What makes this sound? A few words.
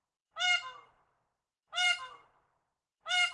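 peacock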